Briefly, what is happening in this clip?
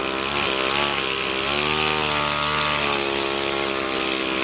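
Two-stroke backpack brush cutter running, its engine pitch rising and falling over and over as the metal blade sweeps through grass.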